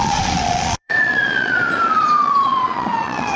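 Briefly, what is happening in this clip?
Fire truck's siren wailing over street traffic.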